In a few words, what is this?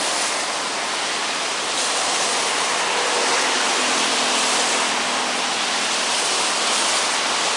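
water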